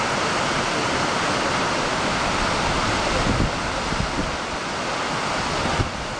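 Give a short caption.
Steady rushing roar of the Falls of Measach, water plunging into a deep rock gorge, with wind buffeting the microphone now and then.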